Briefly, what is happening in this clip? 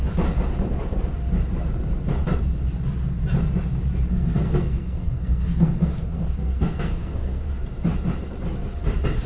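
JR Joban Line commuter train running, heard from inside the car.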